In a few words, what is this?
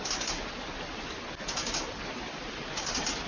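computer keyboard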